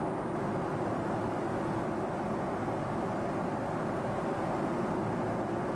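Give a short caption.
Steady cabin noise inside a Boeing 777-200ER at cruise altitude: the even rush of airflow and engine hum, with a constant drone.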